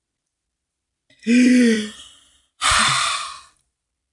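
A person groans with a short, held voiced 'ugh', then about a second later lets out a loud, breathy sigh: an exasperated reaction to his own slip of the tongue.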